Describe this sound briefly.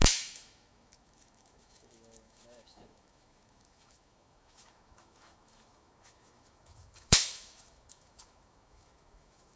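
Maxem P1004L 'Big Snaper' impact firecrackers going off on the asphalt, each a single sharp, very loud crack set off by the impact.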